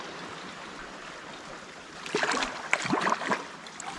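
Splashing in the water beside a kayak as a hooked bass is drawn in and netted: faint lapping at first, then a little over two seconds in a second or so of irregular splashes.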